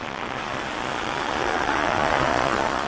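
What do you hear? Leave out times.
Street traffic.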